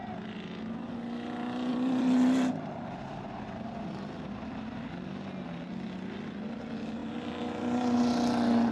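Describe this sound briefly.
Ford Crown Victoria V8 race cars running hard around a figure-eight track, several engines at once. The sound swells and its pitch shifts as cars pass close.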